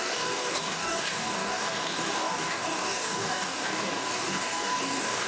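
Steady whir and hiss of KitchenAid stand mixers churning ice cream with liquid nitrogen, with a few light metallic clinks from the steel mixing bowls.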